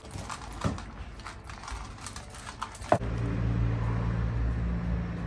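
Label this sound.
cat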